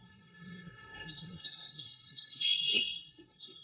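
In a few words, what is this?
horn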